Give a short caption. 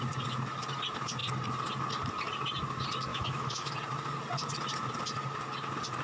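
A person eating by hand: scattered small clicks, scrapes and chewing noises as fingers work rice and fish on a plate, over a steady low hum.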